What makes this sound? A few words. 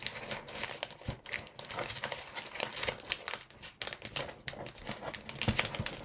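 paper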